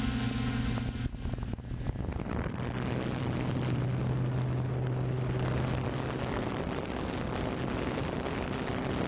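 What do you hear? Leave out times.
Motors and propellers of an FPV drone, recorded through its onboard camera: a steady pitched hum.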